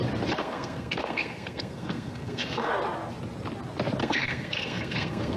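A tennis rally on a hard court: a serve, then sharp racket-on-ball strikes about every second or so, with short shoe squeaks between shots.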